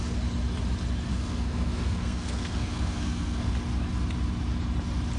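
A motor vehicle's engine running nearby, a steady low rumble with a constant low hum.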